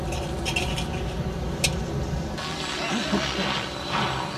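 Background model-helicopter noise: a steady low hum, with a hissing rotor and turbine rush that comes in about halfway through. A few light clicks sound in the first two seconds.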